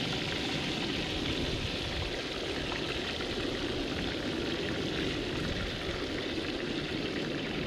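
Chicken deep-frying in coconut oil in a cast-iron Dutch oven, a steady sizzle and bubbling, with wind rumbling on the microphone underneath.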